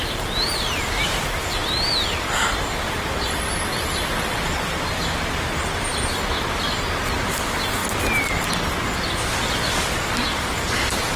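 Steady city traffic ambience, an even hum with a low rumble, with a few short bird chirps, two early on and one more later.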